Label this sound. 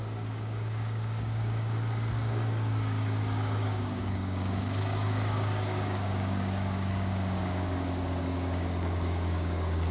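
aircraft engine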